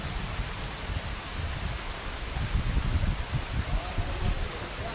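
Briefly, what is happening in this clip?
Heavy rain falling steadily.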